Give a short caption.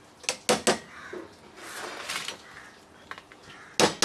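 Sharp metal clicks and clinks in quick runs of several, from a washing machine motor being taken apart with a screwdriver. The steel end cover and its bolts knock against tools and housing, with faint scraping in between.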